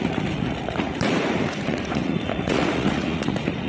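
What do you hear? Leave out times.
Many fireworks and firecrackers going off at once across a town: a constant din of crackling and popping with frequent sharp bangs throughout.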